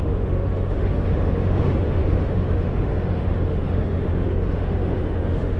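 Honda Scoopy automatic scooter's small single-cylinder engine running steadily under way, mixed with wind and road rumble.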